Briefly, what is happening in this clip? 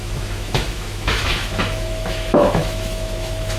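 Houseplant repotting: a few light clinks and knocks of a plant pot being handled.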